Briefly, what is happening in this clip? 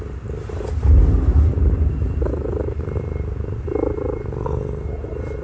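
A large 7.5 kg domestic cat purring close up while lying on a person's chest.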